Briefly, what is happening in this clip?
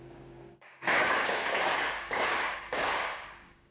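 Several hand claps made in unison by a group, part of the Shinto-style bow toward the dojo shrine. Each clap is sharp and trails off in the hall's echo. A steady hum runs before the claps begin.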